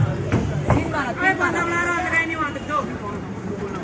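Voices talking and calling out over a background of crowd chatter, with a single sharp knock about a second in.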